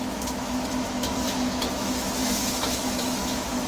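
Steady mechanical roar and hum of a commercial wok stove's burner and blower. Faint crackles come from scallion and ginger frying in oil in the iron wok.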